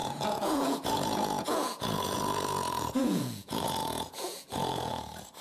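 A man imitating heavy snoring with his throat and mouth: a quick run of short, noisy snores, each under a second, with brief gaps between them and a falling, gasping glide about two and a half seconds in.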